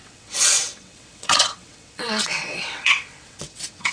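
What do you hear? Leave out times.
Art supplies being handled on a craft table.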